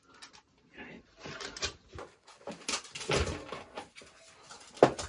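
A puppy's paws and claws knocking and scraping on a wooden tabletop and a plastic step stool: irregular knocks, the sharpest about four and a half seconds in.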